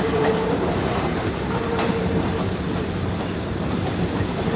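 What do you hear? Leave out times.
R68A subway cars rolling slowly through a rail yard: a steady low rumble and hum, with the wheels clicking over rail joints and switches.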